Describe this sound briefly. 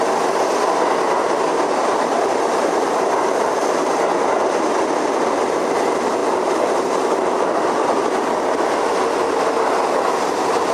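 Kawasaki R68A subway train pulling into an underground station.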